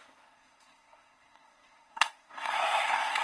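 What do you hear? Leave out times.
Compact point-and-shoot film camera firing: a sharp shutter click.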